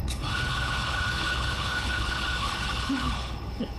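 A click, then a steady mechanical hissing whir with a thin high whine for about three seconds, cutting off suddenly.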